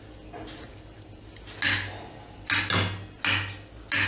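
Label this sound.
knife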